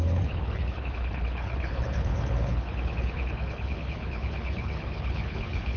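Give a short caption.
Heavy diesel trucks running at low speed as they roll slowly past.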